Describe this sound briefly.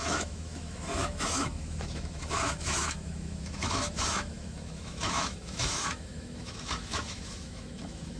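Irregular knocks, clicks and scrapes of kitchen utensils and food being handled during cooking preparation, over a low steady hum.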